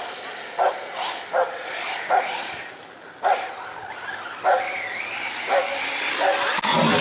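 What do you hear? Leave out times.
Arrma Typhon 6S RC truggy driving hard over dirt, geared down on a 12-tooth pinion, its brushless motor and tyres swelling loud as it accelerates and passes, with short knocks and scrapes from bumps in between.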